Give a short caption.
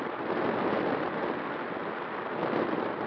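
Airflow rushing over the microphone of a camera riding on a Skua FPV flying wing in flight, gusting up and down with sharp buffeting thumps.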